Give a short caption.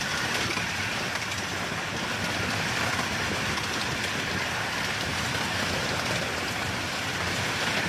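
Steady running noise of 15-inch-gauge Romney, Hythe and Dymchurch Railway trains at speed, heard from an open coach with another train running alongside on the parallel track: a rumble and rattle of wheels on rail with light clicks.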